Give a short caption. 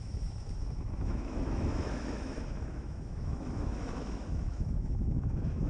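Wind rushing over the microphone of a camera carried by a moving skier, mixed with skis hissing over groomed snow.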